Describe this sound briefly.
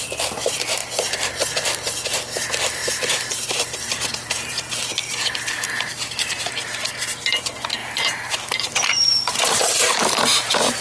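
Metal hand tools clicking and clinking: a socket on an extension being worked against a brass outside sill faucet's fittings, in many short irregular clicks.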